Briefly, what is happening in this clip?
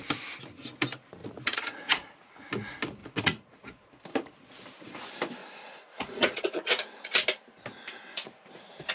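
Wooden engine-room access panels being handled and knocked into place, with chrome slide-bolt latches clicking shut: a string of irregular knocks, clicks and rattles.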